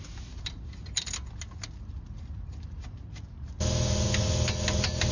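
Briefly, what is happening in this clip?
Scattered metal clicks and clanks of a truck's front brake caliper and bracket being refitted by hand.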